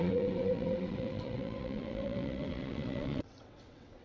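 NS double-decker electric train running at the platform: a loud rumble with a whine that rises slowly in pitch as it picks up speed. It cuts off abruptly about three and a half seconds in, leaving a much quieter background.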